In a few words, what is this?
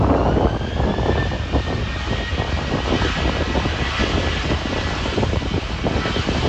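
aircraft engine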